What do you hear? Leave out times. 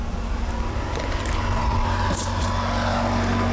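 A motor vehicle passing close by.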